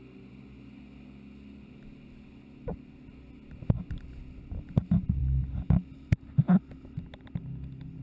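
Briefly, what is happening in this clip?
Small motorboat running at speed over choppy water, its engine steady under the rush of water and spray. Wind rumbles on the microphone at times, and sharp slaps come as the hull hits the waves, several in quick succession in the later part.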